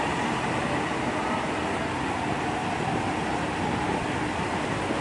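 Diesel engines of a JR Shikoku 2700 series limited express diesel multiple unit running steadily at the platform, a constant mechanical noise with a low hum.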